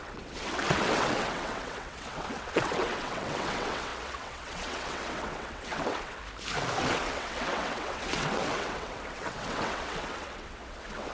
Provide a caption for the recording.
Ambient sounds of sea and people and amusements at Herne Bay, Kent, UK in the last week of July 2021. Things were probably a little quieter than usual because of coronavirus even if the official lockdown ended a week or so earlier.